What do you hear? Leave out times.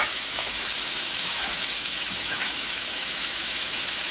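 Chicken pieces deep-frying in hot oil in an aluminium pot, sizzling steadily.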